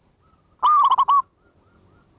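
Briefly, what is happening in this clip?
Zebra dove (perkutut) cooing.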